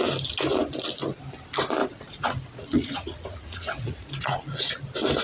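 A person slurping and chewing wet instant noodles (Maggi) eaten by hand, in irregular bursts of mouth sounds with short pauses between.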